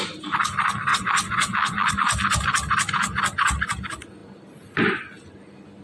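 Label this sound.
knife chopping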